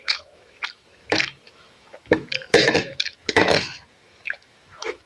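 A person chewing a mouthful of fried rice close to the microphone: a run of irregular, crunchy chewing noises.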